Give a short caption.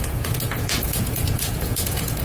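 Dachshund puppies' claws clicking and scrabbling on a hardwood floor as they run and tussle, in irregular clusters of sharp ticks.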